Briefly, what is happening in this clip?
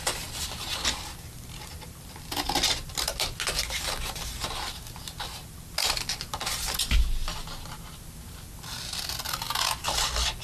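Scissors snipping through a strip of paper in short, separate cuts, with paper being handled between them.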